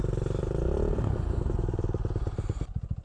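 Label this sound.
dirt bike engine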